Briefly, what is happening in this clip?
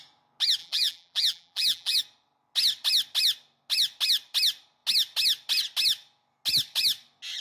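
Ringneck parakeet squawking.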